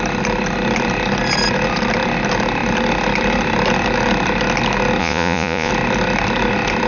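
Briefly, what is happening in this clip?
Mechanical puppet automaton running: a steady mechanical whir with many small clicks as its screw spindle drives a carriage along a track of cams and pawls that work the figures.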